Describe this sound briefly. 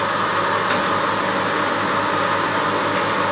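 Steady low hum and hiss of running aquarium equipment, such as a filter or air pump.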